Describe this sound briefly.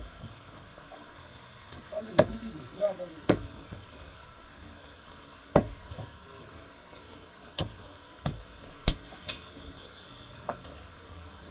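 Heavy butcher's cleaver chopping meat on a round wooden chopping block.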